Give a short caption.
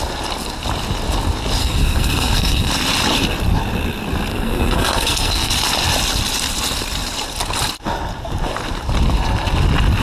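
Mountain bike ridden along a dirt singletrack: a low rumble of wind and tyres on the camera microphone, with frequent rattles and knocks from the bike over bumps.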